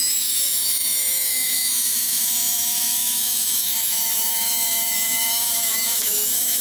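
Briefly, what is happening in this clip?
Milwaukee cordless angle grinder running, grinding bolts off a steel miter-saw mount with a high whine that sags slightly as the disc bites.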